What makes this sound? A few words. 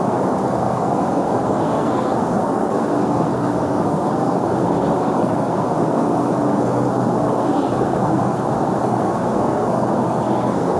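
background rumble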